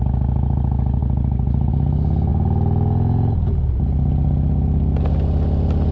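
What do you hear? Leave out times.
Harley-Davidson Street Glide's V-twin engine pulling away and accelerating, its pitch rising.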